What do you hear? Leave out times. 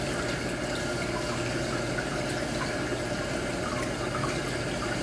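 Steady running water from a saltwater aquarium's circulation, with a constant low pump hum underneath.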